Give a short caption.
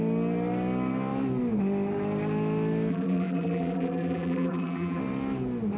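Honda Civic's built 2.1-litre K20 four-cylinder with an Invidia N1 exhaust, heard from inside the cabin, accelerating through the gears.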